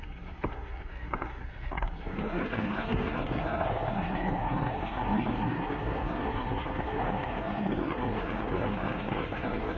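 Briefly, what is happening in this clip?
Heavy rain pouring down.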